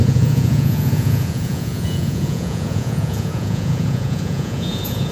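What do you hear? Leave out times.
Road traffic going by: a steady motor-vehicle rumble.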